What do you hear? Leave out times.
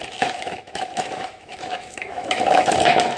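Plastic blister and cardboard toy packaging being crinkled, pried and torn open by hand, with irregular crackles and rustles. A steady faint electrical buzz runs underneath.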